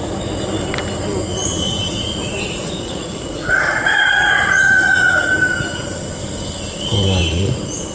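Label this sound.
insects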